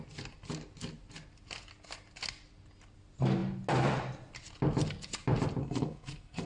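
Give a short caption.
Small clicks, taps and scrapes of a T8 Torx screwdriver working screws out of a hard plastic control-unit housing, with handling noise.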